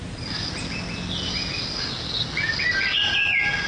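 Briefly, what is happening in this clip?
Orange-headed thrush singing.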